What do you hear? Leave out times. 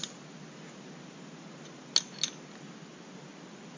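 Light metallic clicks and taps of a moped fuel tap's small parts being handled and tightened back together: a few single clicks.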